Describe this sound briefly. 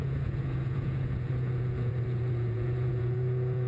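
Race car engine heard from on board, running hard at high revs under a steady rush of wind and road noise.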